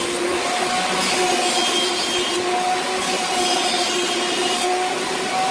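Electric jointer running with a steady hum and tone while its cutterhead planes the edge of a board pushed across it, with a continuous hiss of cutting.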